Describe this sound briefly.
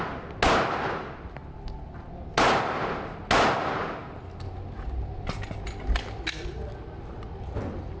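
Four gunshots fired in two pairs.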